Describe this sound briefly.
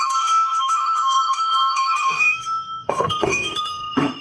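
A handful of cast metal goat bells shaken together by hand. Their clappers strike rapidly, so the bells ring continuously in several overlapping steady tones.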